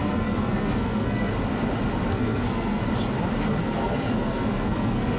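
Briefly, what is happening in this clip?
Steady in-cabin road noise of a Daihatsu Rocky 4WD driving on a snow-covered road: tyres on packed snow and a low engine hum, with a few faint clicks.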